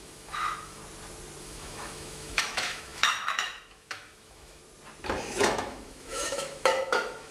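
Crockery and kitchenware clinking and knocking: cups, saucers and a metal serving tray handled on a kitchen counter, in a series of separate short clinks that come thicker in the second half.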